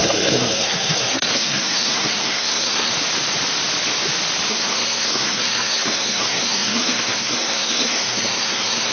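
Pressure cooker whistle: steam venting from the weight valve in a steady, loud hiss.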